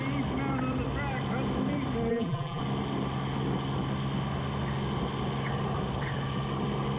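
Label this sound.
tractor engine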